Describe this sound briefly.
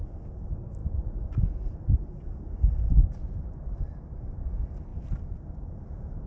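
Wind buffeting the microphone in a low, uneven rumble, with scattered faint clicks and scuffs of shoes shifting on gravel.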